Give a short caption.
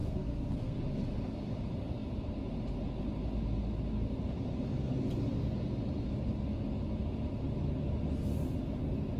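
Steady low engine and road rumble inside the cabin of a Mercedes-Benz W210 E320 driving at moderate speed.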